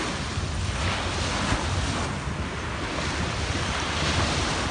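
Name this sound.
waves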